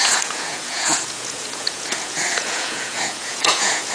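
Soft sniffing and breathing in short puffs close to the microphone, with one sharp click a little before the end.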